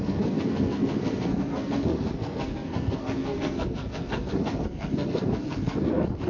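Passenger carriage of a steam-hauled heritage train running along the track at speed: a steady rumble with a rapid rhythmic clatter of wheels on the rails, heard from an open carriage window.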